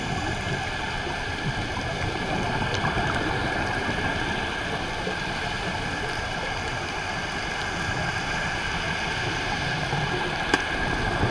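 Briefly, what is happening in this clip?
Steady underwater hiss as heard by a camera in its housing while diving.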